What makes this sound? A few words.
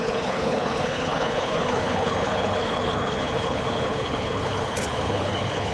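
train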